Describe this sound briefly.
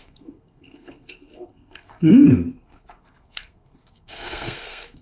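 A person slurping spicy stir-fried instant noodles in three long slurps.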